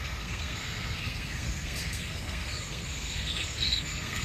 Soundscapes > Nature
Starlings, Dash and metal grinding 08/09/2023
Puppy is scared hearing the metal grinder for a first time
grinding, metal, puppy, scarred